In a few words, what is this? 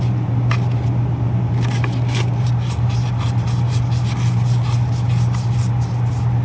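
paper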